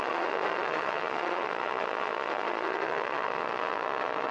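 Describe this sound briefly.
John Deere 410 backhoe's diesel engine running steadily just over idle while the backhoe digs.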